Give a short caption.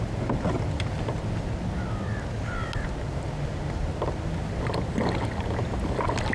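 Steady low rumble of wind and water around a kayak, with scattered clicks and knocks of fishing gear being handled against the hull.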